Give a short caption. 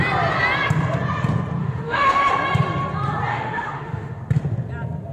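A volleyball being struck again and again during a rally: sharp slaps of serves, bumps and spikes, with echoes in a large sports hall. Players' shouts and calls rise in bursts.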